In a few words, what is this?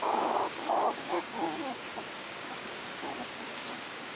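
animal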